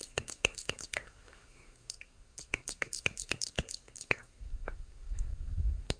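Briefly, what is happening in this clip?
Close-miked ASMR mouth sounds.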